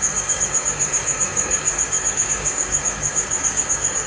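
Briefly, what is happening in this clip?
A steady, high-pitched insect trill that keeps going without a break.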